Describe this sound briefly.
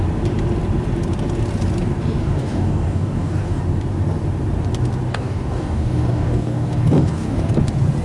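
Car driving slowly, heard from inside the cabin: a steady low engine and tyre hum.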